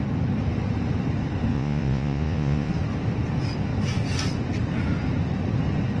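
Steady low road and engine rumble inside the cabin of a moving vehicle.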